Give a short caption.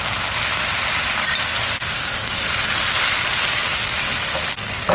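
Collard greens sizzling steadily as they stir-fry in hot oil in a pan.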